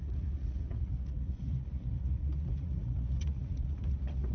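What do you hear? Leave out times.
A car driving over a snowy, icy road, heard from inside the cabin: a loud, steady low rumble of tyres and road noise with a few light knocks from bumps.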